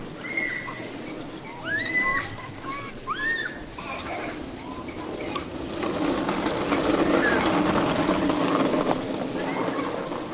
Socorro, Santander, Plaza Centrale
En esta pequeña ciudad se gestó la Revolución de los Comuneros de 1781. Alrededor de la estatua de Jose Antonio Galan los niños juegan.